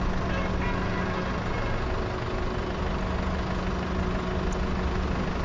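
A vehicle engine idling: a steady, even hum over a low rumble.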